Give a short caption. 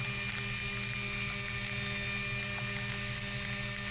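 CNC vertical mill machining aluminium boxway bars under flood coolant: a steady spindle hum and whine with several fixed tones, over the hiss of coolant spray, with scattered light ticks.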